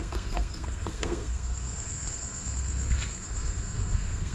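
Night insects chirring in a steady, high, pulsing trill, over a low wind rumble on the microphone. A few faint knocks and rustles come in the first second and a half, and a slightly louder knock comes about three seconds in.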